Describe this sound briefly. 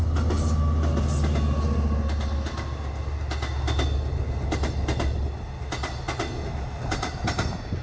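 Two Long Island Rail Road trains passing, one after the other.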